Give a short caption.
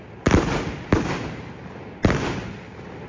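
Aerial fireworks bursting one after another.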